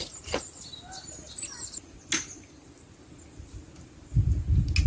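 A few light clicks and clinks of cookware as broth is ladled from a steel pot into an enamel bowl, with faint bird chirps. Near the end comes a low rustling rumble with one sharp click.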